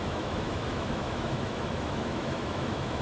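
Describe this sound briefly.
Small waterfall pouring into a plunge pool in a narrow rock gorge: a deep, steady rush of falling water that does not change.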